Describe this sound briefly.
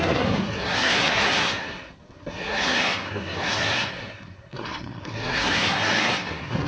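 Naval gunboat guns firing rapidly and without let-up, shot after shot packed close together.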